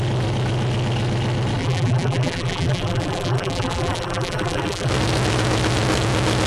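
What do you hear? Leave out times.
1998 Jeep Grand Cherokee's 5.2 L Magnum V8, bored out to 5.3 L, idling on a cold start through long-tube headers, no catalytic converter and a full 3-inch exhaust with a Flowmaster Super 44 muffler. Heard close to the tailpipe, it is a loud, steady idle with no revving.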